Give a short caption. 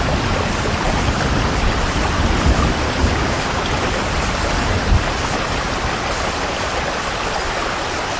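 Heavy rain falling steadily, with rolling thunder rumbling underneath.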